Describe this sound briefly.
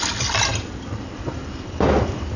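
White wine being poured into a pan of rice for risotto.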